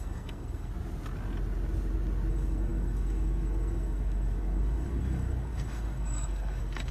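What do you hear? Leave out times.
Car running at low speed, heard from inside the cabin.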